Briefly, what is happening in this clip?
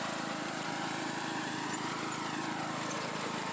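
John Deere riding lawn mower's engine running steadily under load as it tows a person on a rope through mud.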